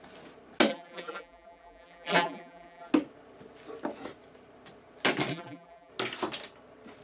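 Quick-release bar clamps and plywood trunnion parts being handled and unclamped on a workbench: a series of separate sharp knocks and clatters, the loudest about half a second in and again about two seconds in.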